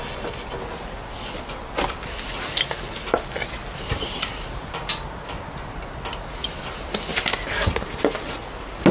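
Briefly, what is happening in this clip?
Metal frying pan being handled and set on a woodstove top.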